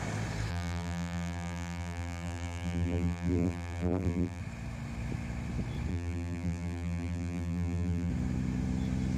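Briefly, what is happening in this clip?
Kubota tractor's diesel engine running steadily while pulling a rotary tiller through the soil.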